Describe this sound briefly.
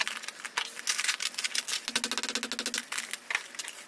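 Block of soft chalk being crushed and broken apart by gloved hands.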